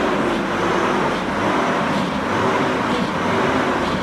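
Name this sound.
truck horn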